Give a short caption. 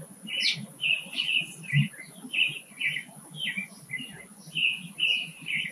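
A bird chirping faintly.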